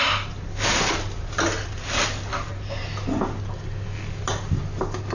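Kitchen utensils and dishes being handled: scattered clinks, knocks and short scrapes, over a faint steady low hum.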